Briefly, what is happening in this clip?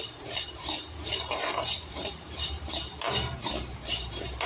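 Steel spatula stirring coriander seeds in a dry kadai during dry-roasting: irregular scrapes against the pan and the seeds rattling and clicking as they are tossed, with a low hum under parts of it.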